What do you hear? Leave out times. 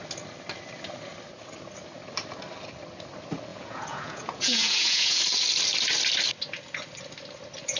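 Whole spices frying in hot oil in a steel pot, crackling with small pops.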